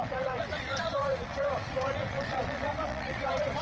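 Several distant voices of players calling and shouting to each other on the field, over a steady low background rumble.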